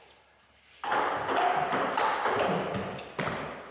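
Table tennis rally: a plastic ball clicking off paddles and the table several times, starting about a second in, with a hall echo behind each hit.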